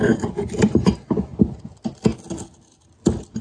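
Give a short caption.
Steel hand scraper scraping an old gasket off a Lifan engine's cylinder head.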